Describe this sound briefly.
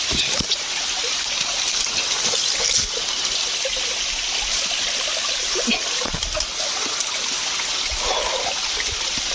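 Water trickling steadily among rocks.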